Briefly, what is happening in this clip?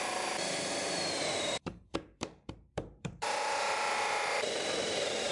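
Cordless drill with a bi-metal hole saw cutting holes through WPC composite deck boards, with a vacuum running alongside, heard in three steady stretches.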